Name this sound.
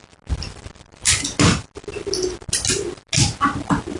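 plastic toy pieces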